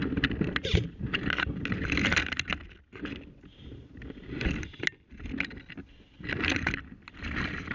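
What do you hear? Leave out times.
Dense undergrowth rustling and scraping against clothing and gear as someone pushes through it on foot, in irregular bursts with brief pauses.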